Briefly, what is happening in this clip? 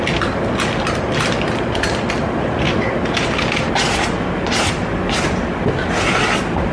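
Metal spring-loaded scoop scraping against a stainless steel mixing bowl and its lever clicking as dough is pressed out onto parchment paper: a series of short scrapes and clicks.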